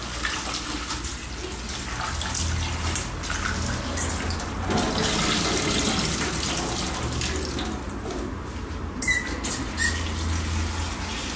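Kitchen tap running into a stainless steel sink as chopped potatoes are rinsed and drained in a saucepan and the pan is filled, with a few light knocks of the pan and lid.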